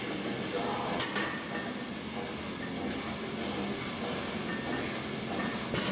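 Loaded barbell with 435 lb of plates set down onto a rubber gym floor near the end, landing with a heavy clank of plates. A smaller knock comes about a second in.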